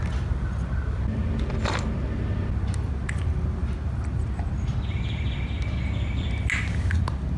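Steady background noise with a few sharp clicks, the loudest about two-thirds of the way in, just after a high, steady chirp that lasts about a second and a half.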